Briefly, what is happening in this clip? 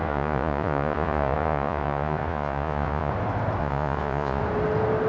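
Boeing 747's four jet engines, heard from afar as it rolls out on the runway after landing: a steady rush of engine noise.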